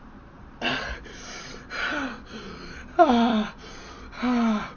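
A man gasping and moaning in distress: about four heavy breaths, most with a falling voiced groan, from the burning of the One Chip Challenge's super-hot chip.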